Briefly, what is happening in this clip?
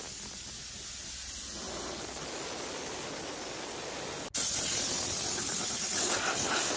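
Pressure washer spraying water over a car during detailing, a steady hiss.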